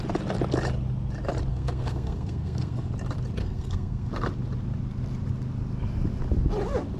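A steady low motor hum runs throughout, with scattered short clicks and knocks over it.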